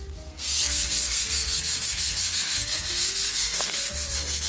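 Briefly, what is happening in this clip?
Emery paper rubbed by hand over dried wall putty in rapid, steady back-and-forth strokes, sanding the putty smooth.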